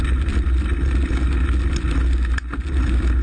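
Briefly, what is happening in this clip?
Mountain bike ridden along a forest dirt trail, heard from a camera mounted on the bike: a loud, steady low rumble of tyre and trail noise with many small knocks and rattles from the bumps.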